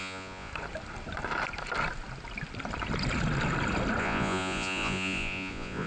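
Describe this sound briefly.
Scuba regulator breathing heard underwater through the camera: hissing inhales alternate with louder rushes of exhaled bubbles, slowly, about two breaths in all.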